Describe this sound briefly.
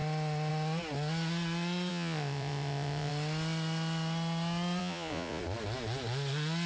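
Two-stroke chainsaw cutting through a rain tree trunk, the engine held at high revs under load with brief dips.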